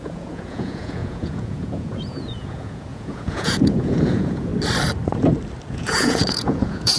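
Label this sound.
water lapping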